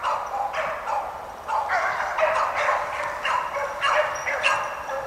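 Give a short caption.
Hunting dogs barking in rapid, overlapping volleys as they bay a hog.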